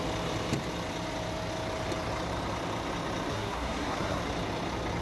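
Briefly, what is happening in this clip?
Scania P410 concrete mixer truck's diesel engine idling steadily.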